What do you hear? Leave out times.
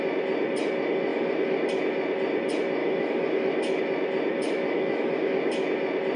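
O scale model train running on its track.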